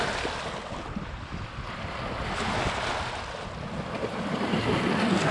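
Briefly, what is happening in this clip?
Small lake waves washing up and breaking over a pebble shore.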